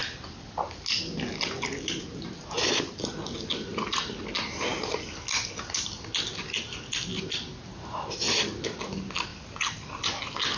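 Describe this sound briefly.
Close-miked chewing of stir-fried glass noodles: wet mouth sounds with many sharp, irregular smacking clicks.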